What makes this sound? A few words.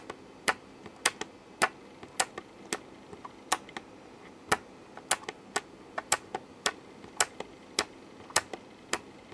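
toggle switch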